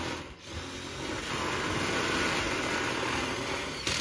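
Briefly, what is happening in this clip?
Power drill driving a screw through steel sheet-metal trim into the wooden door frame.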